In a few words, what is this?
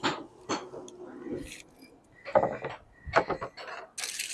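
tape measure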